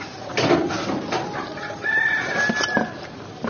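Close-up eating sounds, wet chewing and lip smacks of rice and curry eaten by hand, with a few small clicks. Behind them a rooster crows once, a single drawn-out call of about a second, a little past the middle.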